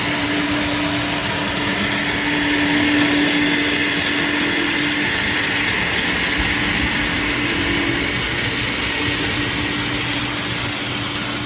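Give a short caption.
N scale model freight train running along the track, pulled by an Inter Mountain EMD SD40-2 and an Atlas C-630 model locomotive.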